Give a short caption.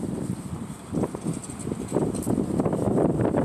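City street noise of passing traffic with wind buffeting the phone microphone.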